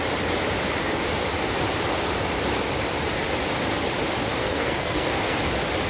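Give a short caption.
Muddy floodwater rushing through trees and undergrowth: a steady, even rushing wash of flowing water.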